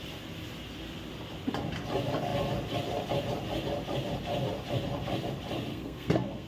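Meat stir-frying in a wok over a high gas flame: steady sizzling and burner hiss, fuller from about one and a half seconds in, with a metal ladle scraping and knocking against the wok, twice sharply near the end.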